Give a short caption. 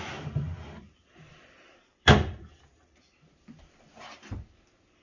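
Wooden cabinet doors and drawers of a kitchen island being worked.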